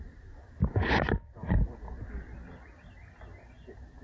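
A sharp knock about a second in, then two short rustling bursts on the microphone as the handheld camera is moved, followed by faint steady outdoor background.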